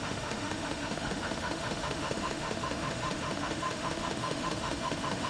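Bosch Fernseh BCN 50 one-inch B-format videotape machine running tape in slow motion: a steady, rapid mechanical ticking, about seven ticks a second.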